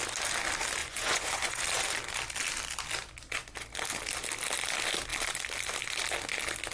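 Plastic-wrapped packet of diamond-painting drill bags crinkling as it is handled in the hands, with a brief lull about three seconds in.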